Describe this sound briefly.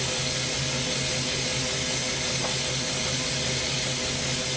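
Hydrogen-oxygen torch flame hissing steadily while it heats a spinning quartz tube on a glass lathe, with the lathe's steady hum underneath.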